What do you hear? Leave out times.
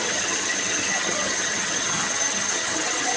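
Samosas deep-frying in hot oil in a pot: the oil sizzles steadily. The oil is at a heat between medium and high, the heat used to fry samosa shells crisp.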